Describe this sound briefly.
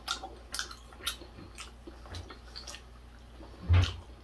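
A person chewing raw hairtail sashimi close to the microphone.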